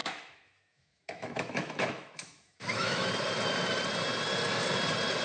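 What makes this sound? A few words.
coffee grinder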